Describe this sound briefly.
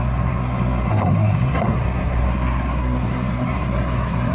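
Bobcat T650 compact track loader's diesel engine idling steadily.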